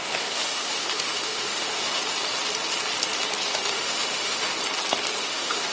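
Steak and gravy sizzling on a hot cast-iron sizzling plate: a steady hiss with scattered small crackles and pops.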